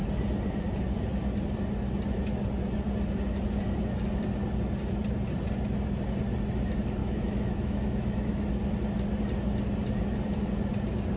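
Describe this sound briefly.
Semi truck's diesel engine running with a steady low drone.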